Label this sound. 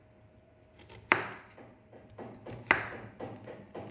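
knife chopping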